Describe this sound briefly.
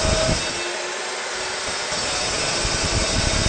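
Chop saw cutting a 35 mm steel shaft to length.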